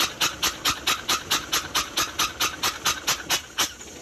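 Nissan FE6 six-cylinder diesel running with its number-one injector removed, giving a rhythmic chuffing puff about four to five times a second that stops about four seconds in. With that injector out, the back compression (crankcase blow-by) is gone, which points to cylinder number one as the fault.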